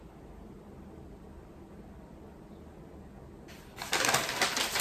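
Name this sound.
paper bag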